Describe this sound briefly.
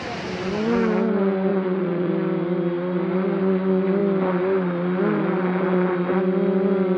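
Camera drone's propellers and motors humming steadily, the pitch wavering slightly as it flies.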